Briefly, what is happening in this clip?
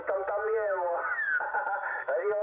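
Voices of other CB operators received on upper sideband through a Yaesu FT-450 transceiver's loudspeaker. The speech comes through thin and narrow, as single-sideband radio does.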